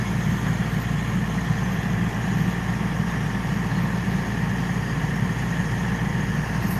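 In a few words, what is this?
excavator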